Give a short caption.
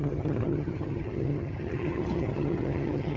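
Wind buffeting a handheld phone microphone, a steady rumble, with a murmur of people's voices in the background.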